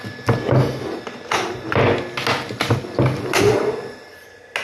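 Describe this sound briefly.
Shotshell reloading press being worked by hand on a 12-gauge shell.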